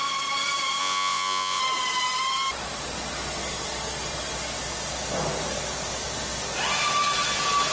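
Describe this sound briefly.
High-pitched whine of a compressed-air tool working out plug rivets.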